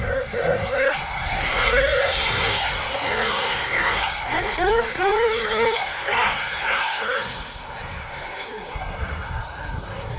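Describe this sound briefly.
Two-stroke glow engine of a HoBao Hyper VS2 nitro RC buggy, revving up and down rapidly as it is driven.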